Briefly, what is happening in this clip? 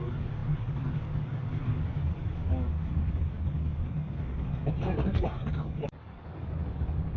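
Wind buffeting the microphone.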